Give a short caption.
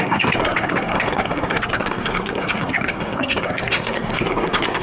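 Close-miked ASMR eating sounds: chewing and lip smacking with food eaten by hand, a steady run of small clicks and crackles.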